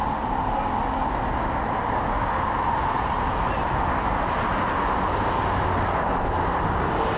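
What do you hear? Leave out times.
Steady outdoor traffic and road noise, a continuous rumble with no distinct events.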